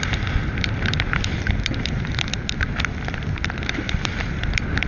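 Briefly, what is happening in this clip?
Choppy sea and wind heard from a small boat underway.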